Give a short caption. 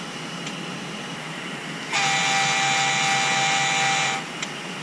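Model freight train rolling along the track with a steady running noise of wheels on rail.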